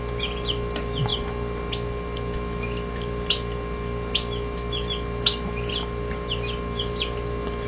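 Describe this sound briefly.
Barred Rock chicks, about two and a half weeks old, peeping: many short high chirps scattered irregularly throughout, over a steady low hum.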